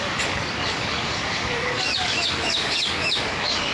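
A bird calling in a quick series of short, high chirps, about four or five a second, starting about two seconds in, over a steady low background hiss.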